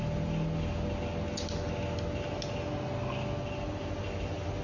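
A metal spoon clinking against ceramic bowls three times, short sharp clicks, over a steady low hum.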